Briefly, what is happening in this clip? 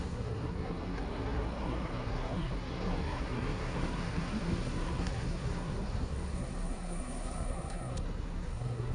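Downtown street traffic: a city bus and cars running alongside on wet pavement, a steady rumble and hiss heard from a moving bike.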